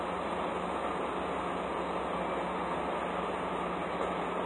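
Steady machinery drone with a constant low hum, even in level throughout, and one brief soft knock about four seconds in.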